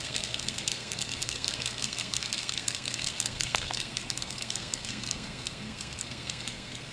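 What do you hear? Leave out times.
N-scale model coal train of gondola wagons rolling past on the track: a dense, rapid clicking and rattle of the small wheels on the rails over a steady low hum.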